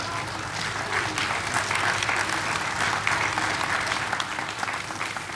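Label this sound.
applause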